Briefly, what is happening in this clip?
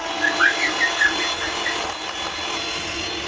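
Electric hand mixer running, its beaters whipping an egg yolk into beaten egg whites in a glass bowl.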